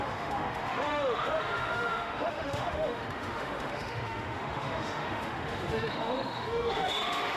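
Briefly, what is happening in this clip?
Volleyball tournament in a large, echoing hall: a steady babble of many voices, with the sharp thuds of volleyballs being hit and bouncing across the courts and brief high squeaks now and then.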